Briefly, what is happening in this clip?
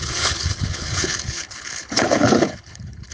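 Thin plastic bag crinkling and rustling as hands knead bait dough inside it.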